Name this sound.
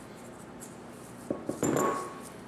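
glass bowl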